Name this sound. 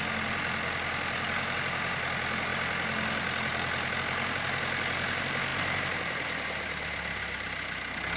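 tractor engine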